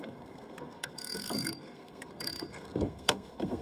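Fishing reel giving two short mechanical ratcheting buzzes, the first about a second in and a shorter one near 2.5 s, followed by a sharp click and a few low knocks around three seconds in.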